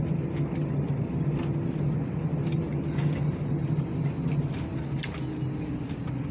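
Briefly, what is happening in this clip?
Airbus A319 cabin while taxiing: the steady drone of the jet engines at idle, with scattered light clicks and rattles.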